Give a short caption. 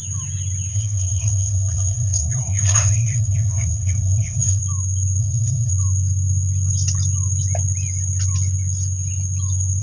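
Steady high-pitched insect drone over a low steady hum.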